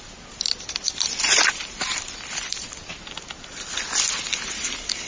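Scattered light crunching and rustling in dry fallen leaves and grass, from footsteps and a hand rummaging for hazelnuts on the ground, a cluster of crunches about half a second in and a few more near the end.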